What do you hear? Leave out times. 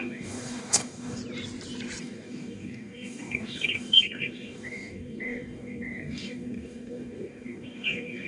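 Small birds chirping and twittering over a steady low hum.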